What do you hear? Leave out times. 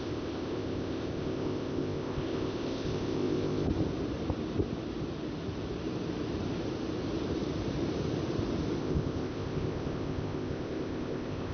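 Wind buffeting the microphone over the steady wash of breaking sea surf.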